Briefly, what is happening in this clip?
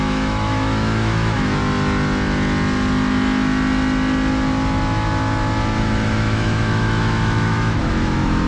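A 700-horsepower drag-racing pickup's engine heard from inside the cab, running loud through a test pass.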